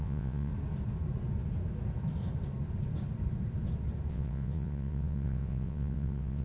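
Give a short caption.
Steady low rumble of a moving train heard from inside the carriage, its wheels running on the track.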